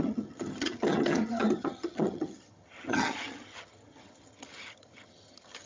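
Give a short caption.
Scattered metal clunks and scrapes as the Ford 8-inch differential's third member is worked up onto the axle-housing studs, mixed with low talk and effort noises.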